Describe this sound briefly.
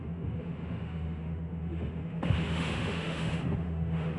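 A boat's engine drones steadily while the hull cuts through choppy sea, with water rushing and splashing alongside.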